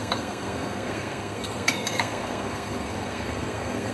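Four light clinks of the metal charging-hose fitting against a glass beaker as the oil in it is drawn into the refrigeration system by vacuum. Two clinks come near the start and two about two seconds in, over a steady low hum.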